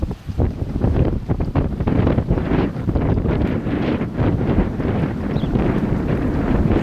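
Wind blowing across the camera microphone, loud and gusting, covering other sounds.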